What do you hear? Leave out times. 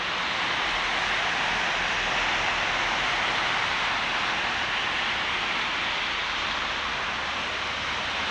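Distant Airbus A330-300 with Rolls-Royce Trent 700 engines on final approach.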